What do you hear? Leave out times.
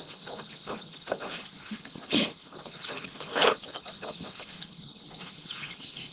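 Insects chirring steadily at a high pitch, with scattered sharp clicks and knocks from eating with chopsticks out of camp cookware.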